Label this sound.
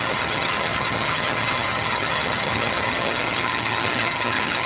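milling machine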